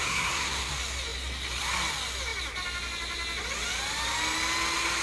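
Corded electric drill running, its pitch rising and falling as the trigger is squeezed and eased. The bit is pressed into hardwood but barely cuts because the drill is set in reverse.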